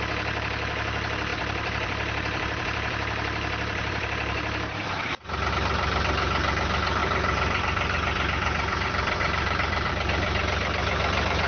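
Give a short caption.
Steady tractor engine sound, running evenly.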